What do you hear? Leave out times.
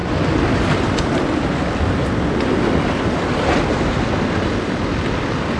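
Steady rushing of wind and surf, with a few faint clicks.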